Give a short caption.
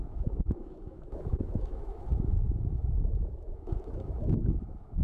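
Muffled underwater rumble and gurgling of water moving past an underwater camera, uneven and low, with a few brief dropouts.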